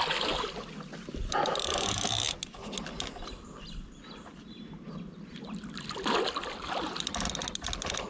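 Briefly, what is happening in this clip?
Carp rod and large spinning reel being handled: short rustling, scraping handling noises.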